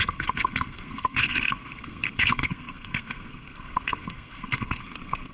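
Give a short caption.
Mountain bike rattling and clattering as it rolls fast down a rough trail, with irregular sharp knocks from the wheels and frame jolting over bumps, partly over wooden boardwalk planks.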